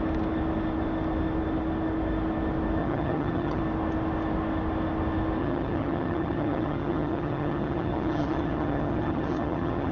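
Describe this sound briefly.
Class 66 diesel-electric freight locomotive approaching slowly, its EMD two-stroke V12 running with a steady drone and a constant whine.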